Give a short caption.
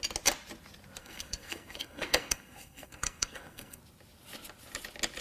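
Plastic valve cover of a BMW N26 four-cylinder being worked loose and lifted off the cylinder head: irregular light clicks, knocks and scrapes of plastic.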